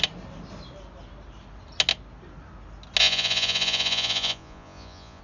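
Electric fuel pump clicking rapidly for about a second and a half as it pumps fuel through to the carburettor, after two single clicks.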